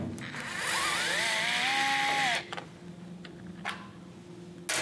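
Cordless electric screwdriver whirring for about two seconds with a whine that rises and then holds, as it backs a screw out of the circuit breaker's molded case. Then come two short sharp clicks, the second near the end and the loudest.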